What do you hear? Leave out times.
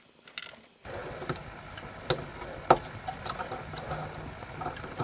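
Hand tools and parts being handled while a LOTMAXX SC10 3D printer kit is put together: scattered light clicks, taps and scrapes of a screwdriver and a hex key against screws and the printer's metal base and frame.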